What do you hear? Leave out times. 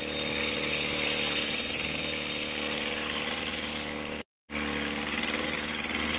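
A small motorboat's engine running steadily under way, over a constant rush of water and wind.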